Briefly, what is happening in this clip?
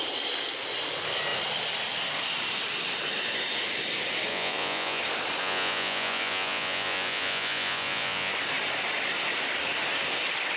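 Boeing T-43 Bobcat (military 737-200) with its twin Pratt & Whitney JT8D turbofans flying low on landing approach: a steady jet roar with a high whine.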